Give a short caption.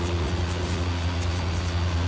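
A steady low mechanical hum from a nearby machine, with a few fainter steady tones above it. Faint light ticks of twine being handled come early on.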